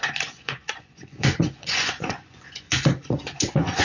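Hands unwrapping a gift box: paper and cardboard packaging rustling in short bursts, with scattered small clicks and knocks.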